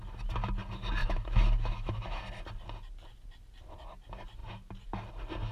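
A bully kutta (Pakistani mastiff) panting hard close to the microphone, with a low rumble underneath.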